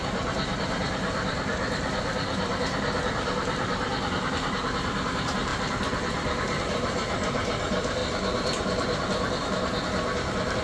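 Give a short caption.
MTH 1-gauge model of the Southern Pacific GS-4 steam locomotive #4449 running on its track: a steady running noise with faint scattered clicks.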